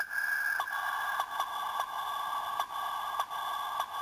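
Tinny, thin-sounding instrumental rap beat with no bass, likely played back through a small speaker. A regular click comes about every 0.6 seconds over a steady hiss.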